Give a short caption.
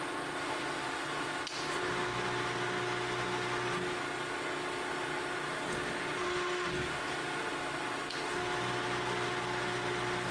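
Cincinnati Autoshape 175-ton hydraulic press brake running.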